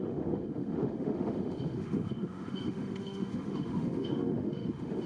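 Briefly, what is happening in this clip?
Wind buffeting the microphone in uneven gusts.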